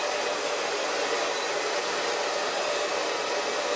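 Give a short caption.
Handheld hair dryer running steadily, a continuous rush of air with a faint motor hum, blow-drying wet hair over a round brush.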